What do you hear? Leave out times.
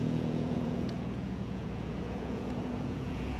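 Motor vehicle engine running close by.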